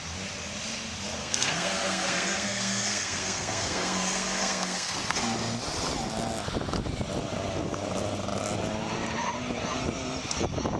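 Rally car driven hard past at close range: the engine note climbs in steps from about one and a half seconds in, breaks off as it goes by, then gives way to rough engine and tyre noise as it corners away.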